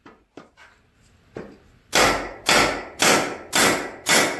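Hammer striking the end of a cam bearing installer shaft, driving a new cam bearing into the bore of an LS V8 engine block. A few faint taps, then from about two seconds in five sharp, evenly spaced strikes, about two a second.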